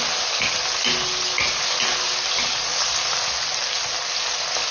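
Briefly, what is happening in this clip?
Green capsicum pieces sizzling in hot oil in a metal kadai, stirred with a wooden spatula that now and then knocks and scrapes against the pan.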